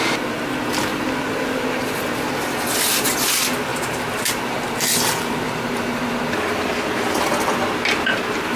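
Kitchen handling sounds at a saucepan: scattered light taps of a wooden spoon and chopsticks against the pot, and a couple of short soft squishy rustles around the middle as sliced vegetables go into the sauce. Near the end come a few sharper clinks, the loudest a brief ringing one, over a steady low hum.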